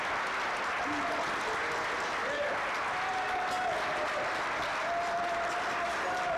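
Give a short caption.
A room of dinner guests applauding, steady clapping with no break.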